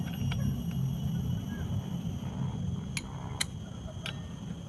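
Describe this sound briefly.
Scattered sharp metallic clicks and taps from a socket wrench working the retaining nut of a circular toothed brush-cutter blade on its gearbox shaft as the blade is tightened down, about a dozen at irregular intervals over a steady low background rumble.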